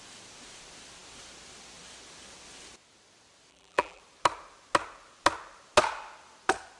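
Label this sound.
hatchet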